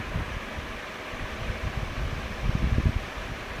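Steady fan-like background noise with irregular low rumbling from air or handling on the microphone.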